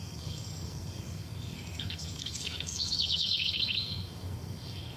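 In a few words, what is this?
animal call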